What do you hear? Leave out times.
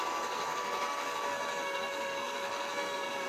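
Electric motor and gearbox of an AEG 36-volt (twin 18 V battery) post hole borer running under load as the auger bores into soil, a steady whine.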